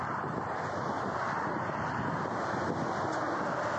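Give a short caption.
Motorway traffic passing at speed.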